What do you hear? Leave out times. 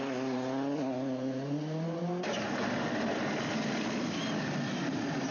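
Toyota Corolla WRC rally car's turbocharged four-cylinder engine accelerating hard.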